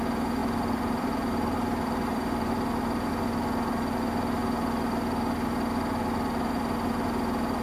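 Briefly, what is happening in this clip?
Samsung Eco Bubble front-loading washing machine running its quick wash cycle with a steady, unchanging hum.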